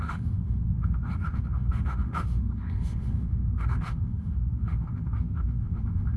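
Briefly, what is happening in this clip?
Extra-fine 18-karat nib of a Pilot Vanishing Point fountain pen scratching on paper.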